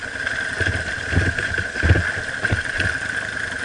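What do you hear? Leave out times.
Dirt bike engine running at trail speed, heard from on the bike, with frequent knocks and thumps as it rides over a rocky track.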